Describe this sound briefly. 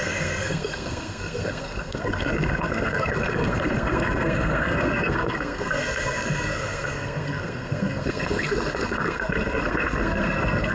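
Scuba diver breathing through a regulator underwater.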